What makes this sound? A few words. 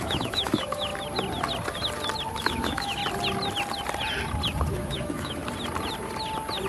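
duckling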